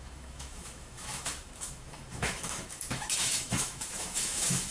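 Plastic shrink wrap crinkling and tearing as it is pulled off a sealed hockey card box. It starts about two and a half seconds in, as an irregular run of crackles.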